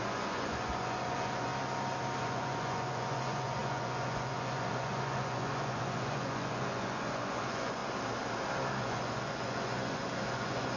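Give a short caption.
CNC mill running an end mill along a steel crankshaft, shaping its counterweights and pin arms.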